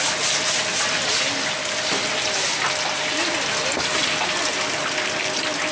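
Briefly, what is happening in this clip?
Hot oil sizzling in a deep fryer.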